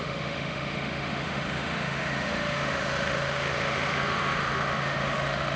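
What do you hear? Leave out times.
Small engine of a ride-on greens roller running steadily as it rolls a putting green.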